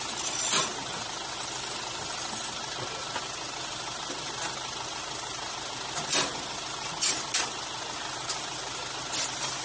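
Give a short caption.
A narrow-gauge train running slowly.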